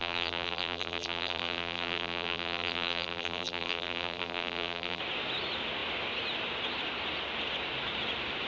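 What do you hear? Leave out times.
Steady outdoor hiss picked up by the nest camera's microphone.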